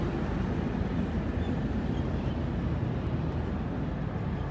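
Steady city street noise: a low, even traffic hum from the roadway.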